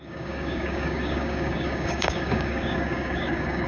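Steady low hum of an idling vehicle, with two sharp clicks in quick succession a little over two seconds in.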